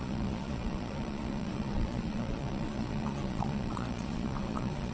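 Steady low room hum, with a few faint light clicks from a small plastic tube being handled, about three to five seconds in.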